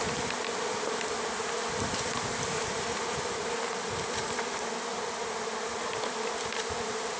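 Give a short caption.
A disturbed colony of honeybees buzzing in a steady hum.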